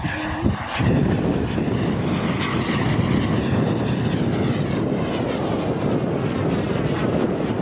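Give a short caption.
Skymaster A-10 radio-controlled model jet in flight, its engines running steadily. The noise swells and wavers as the model moves across the sky.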